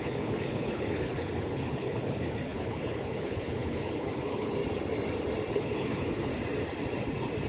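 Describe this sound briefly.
Container freight train's wagons rolling past at close range, a steady rumble of wheels on rail.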